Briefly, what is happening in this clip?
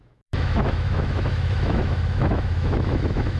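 Wind rushing over the microphone on a moving motorcycle, with the steady drone of the Honda NT1100's parallel-twin engine underneath.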